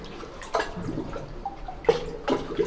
Kuopio, Finland - harbour-wave-boat-rhythm-play
During ANTI festival in Kuopio 2016 the artist LAB launched the concept of 'overmapping'. This also contains a 'Sound memory' layer. This recording was a memory of many locals.
28 October